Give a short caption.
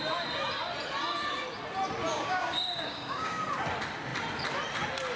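Basketball being dribbled on a hardwood gym floor, with sneakers squeaking and voices of players and onlookers echoing in a large hall.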